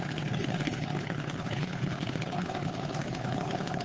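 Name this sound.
dragster engine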